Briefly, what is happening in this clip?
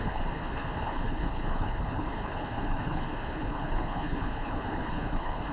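Quick 861 hot air rework station blowing a steady rush of air from its nozzle at full airflow (100) and 400 degrees, melting the solder under an iPad mini 4 charging port connector so it can be lifted off the board.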